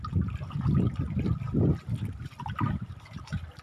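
Choppy seawater sloshing and lapping against the wooden poles of a fishing platform, in irregular surges about once a second.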